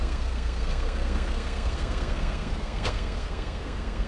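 Steady low rumble of a running vehicle, with a single sharp click about three seconds in.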